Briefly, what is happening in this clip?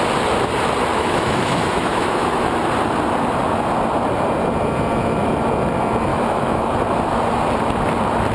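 Steady wind rush and a low electric motor and propeller hum, picked up by a camera mounted on a SkyWalker 1900 FPV model plane in flight.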